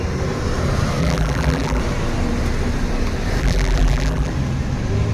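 Steady motor vehicle engine and road noise, a low hum under a hiss, which cuts off suddenly near the end.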